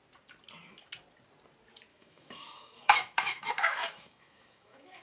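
Fingers mixing rice on a stainless steel plate: scraping and clinking against the metal, faint at first, with a loud cluster of scrapes and clinks from about three to four seconds in.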